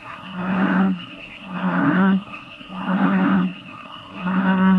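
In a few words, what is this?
frog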